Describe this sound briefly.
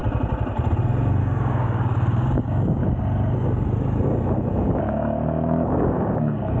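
Royal Enfield Scram 411's single-cylinder engine running steadily under way at road speed, its note dipping and picking up again a couple of times.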